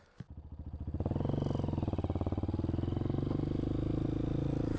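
Honda CRF230F's single-cylinder four-stroke engine revving up as the dirt bike pulls away, growing loud about a second in, then running steadily under way.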